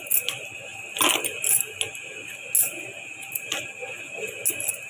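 Dry puffed rice and roasted peanuts rattling and clicking as they are packed into an airtight container: scattered small knocks at an uneven pace, a little louder about a second in and again near three seconds.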